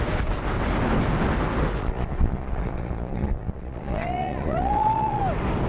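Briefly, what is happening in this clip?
Wind rushing over the microphone and the rumble of the Nitro roller coaster train during the ride. Riders scream several times.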